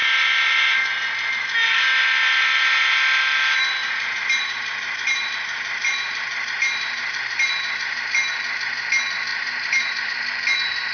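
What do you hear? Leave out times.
ESU LokSound decoder's diesel sounds from an Atlas N-scale GP38-2 model locomotive, played through its tiny speaker: two horn blasts.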